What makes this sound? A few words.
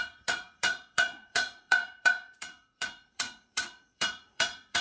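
hammer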